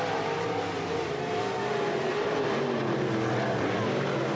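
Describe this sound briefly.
A field of dirt-track modified race cars with V8 engines running at speed around the oval. Several engines overlap in one loud, continuous sound whose pitch wavers up and down as the cars work through the turns and straights.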